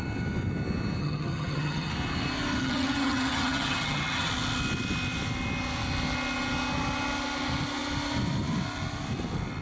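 Scale radio-controlled Bell 429 model helicopter flying: dense chopping of the rotor blades with a steady high whine over it. A steady low hum comes in about two and a half seconds in and drops away near the end.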